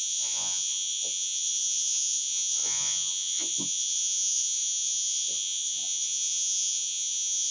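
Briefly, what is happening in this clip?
Dense chorus of insects droning high and steady with a slow pulsing.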